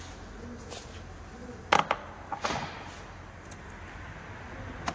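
A few sharp clicks and knocks of plastic and metal parts being handled as the air filter housing is taken off an engine, over a steady low hum. The loudest two come close together about two seconds in, a couple more follow just after, and one comes near the end.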